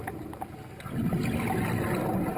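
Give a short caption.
Scuba diver breathing through a regulator underwater.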